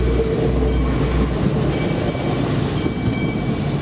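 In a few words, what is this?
crossing bell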